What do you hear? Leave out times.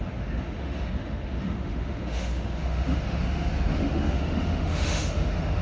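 Two Class 66 diesel-electric locomotives, each with an EMD two-stroke V12, hauling a freight train past.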